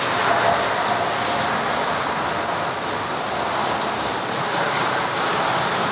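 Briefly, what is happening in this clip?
Steady outdoor background noise with a low hum that comes and goes.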